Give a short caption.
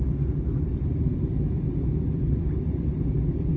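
Steady low cabin rumble of an Airbus A321 airliner in descent, the engine and airflow noise heard from inside the cabin.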